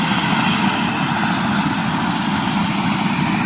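Helicopter rotor and engine noise, steady and loud.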